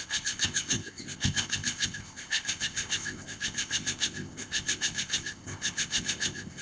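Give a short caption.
Motorized flopping-fish cat toy, faint.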